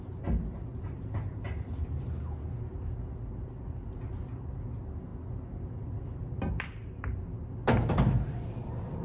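Billiard balls on a pool table: the sharp click of the cue striking the cue ball and the cue ball hitting the 8 ball, quick clicks in a row about six and a half seconds in, then a louder noisy knock about a second later as the ball drops into the pocket. Near the end comes a loud clatter as the cue is laid down on the table.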